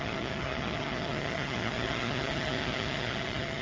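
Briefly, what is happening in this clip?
Steady whine and rush of a parked Boeing 777 freighter's auxiliary power unit, with a constant high tone over the noise.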